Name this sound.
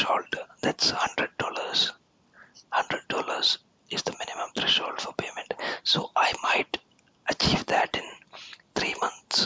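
whispering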